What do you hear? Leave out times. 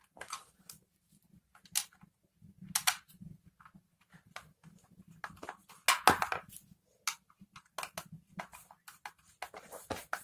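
Scattered clicks, knocks and scrapes of a small plastic handheld vacuum cleaner's housing and screws being handled during reassembly.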